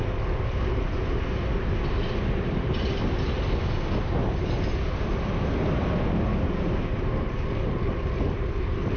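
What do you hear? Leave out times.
Riding a bicycle: wind buffeting the camera's microphone with a steady low rumble of tyre and road noise and a faint hum underneath.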